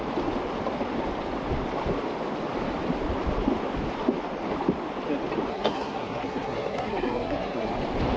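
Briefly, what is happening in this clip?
Shallow mountain stream rushing fast over rocks: a steady, even rush of water close to the microphone.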